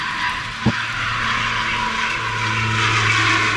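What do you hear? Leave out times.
HC-144 Ocean Sentry's twin General Electric CT7 turboprops running as the aircraft flies by. The sound fades in and grows steadily louder, with a rushing, swooshing sound over a steady propeller drone as it comes past.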